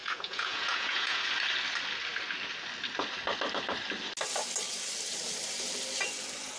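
Garlic and chili paste sizzling in hot oil in a metal wok while a slotted metal turner stirs and scrapes through it, with sharp clicks of metal on the pan. The sizzle fades near the end.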